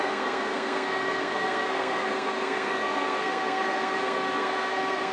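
Welding arc buzzing steadily as a tube in an airplane's fuselage frame is tack-welded.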